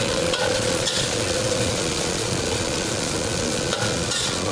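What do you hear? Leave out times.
Garlic and squid pieces sizzling steadily in hot oil in a steel wok as they are stir-fried.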